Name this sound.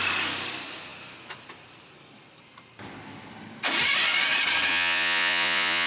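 van engine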